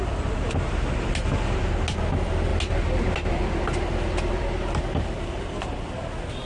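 Heavy butcher's cleaver chopping a goat leg on a wooden block: about eleven sharp, irregular chops, roughly one every half second, over steady background noise.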